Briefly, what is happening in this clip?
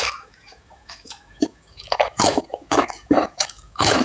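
Close-miked chewing of fried food and rice, a man's mouth working steadily with irregular crunches and wet clicks.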